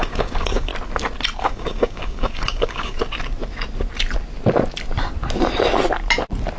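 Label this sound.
chewing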